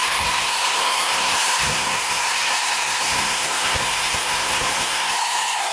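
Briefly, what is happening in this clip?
Newbeat 125 mm (5-inch) marble cutter running with no load. The motor's whine climbs quickly to a steady high pitch.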